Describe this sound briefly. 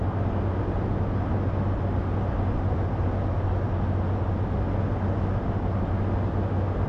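Caterpillar motor grader's diesel engine running at a steady, unchanging speed: a loud constant low drone with no revving or breaks.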